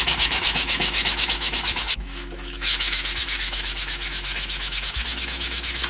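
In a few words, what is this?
sandpaper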